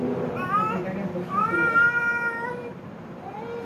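A baby fussing with two high whining cries: a short rising one just before a second in, then a longer held one around two seconds in.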